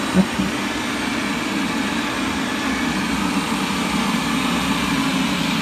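Vacuum Mop Pro robot vacuum running as it cleans, its suction fan and brushes making a steady hum and hiss.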